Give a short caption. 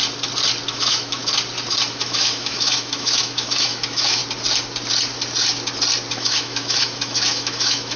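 Homemade soda-can gamma Stirling engine running.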